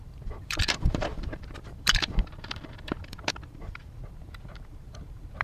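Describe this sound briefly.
Hands handling a 3D printer's plastic print head housing and small metal parts during reassembly.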